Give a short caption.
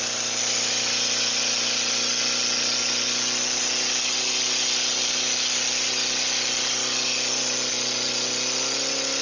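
Portable fire pump's engine running hard while it pumps water out through the hoses.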